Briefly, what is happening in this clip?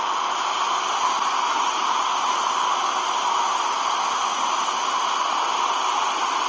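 Hair dryer running steadily, a constant rush of blown air with a faint steady whine from its motor, heating clear vinyl film to soften it so it stretches over a lens.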